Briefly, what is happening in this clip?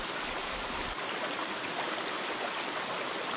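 A steady, even rushing noise like running water, with a few faint clicks.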